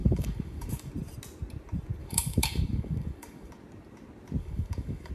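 Seagull Lighting Main Street ceiling fan running, with an uneven low rumble and scattered light clicks. A sharp double click comes about two seconds in.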